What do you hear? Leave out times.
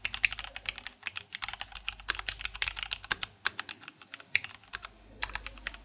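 Continuous fast typing on an Angry Miao Cyberboard mechanical keyboard with Cherry MX Red linear switches and GMK Red Samurai keycaps: a dense run of quick keystroke clacks, broken by a few short pauses.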